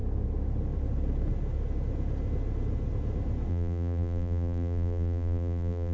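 Cessna 172 Skyhawk's single piston engine and propeller idling on the ground, a steady low drone heard inside the cockpit.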